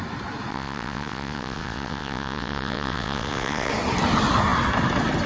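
A car approaching and driving over the railroad crossing, its tyre and engine noise growing louder about three and a half to four and a half seconds in, over a steady background rumble of road traffic.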